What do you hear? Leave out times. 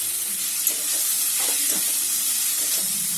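Sliced onions, tomatoes and green chillies sizzling in hot oil in an aluminium kadai while a metal spatula stirs and scrapes them around the pan, with a few sharper knocks of the spatula on the pan late on.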